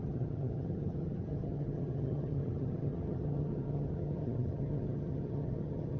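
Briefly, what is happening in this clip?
Low rumble of a car driving, heard from inside the cabin.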